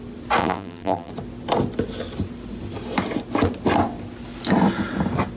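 Pistol frame being fitted onto its upside-down slide and barrel assembly: scattered light metal clicks, knocks and scraping as the parts slide and seat together, with the sharpest click about three and a half seconds in.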